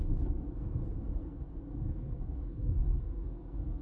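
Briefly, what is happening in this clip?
Car driving along a road: a steady low rumble of tyres and engine.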